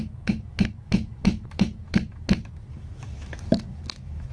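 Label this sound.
metal pick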